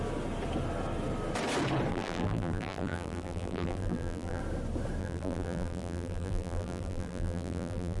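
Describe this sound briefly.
Steady drone of a patrol car's cabin, engine and road noise while it is moving.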